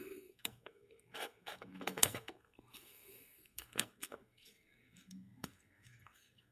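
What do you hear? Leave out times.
Scattered small clicks, taps and scrapes of a Subaru STI side-feed fuel injector being handled and worked in gloved hands, with a couple of brief rustles.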